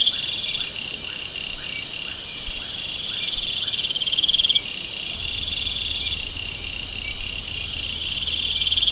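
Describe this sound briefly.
Night-time insects trilling steadily in a repeating pattern.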